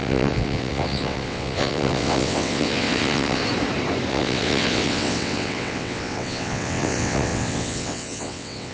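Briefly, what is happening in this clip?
Kintetsu 1435-series and 9200-series electric train rolling slowly into the station and braking to a stop.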